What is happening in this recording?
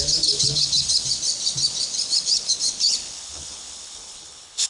Soundscapes > Nature
American kestrel / crécerelle d'Amérique Tascam DR-60 RodeNTG3
nature, birdsong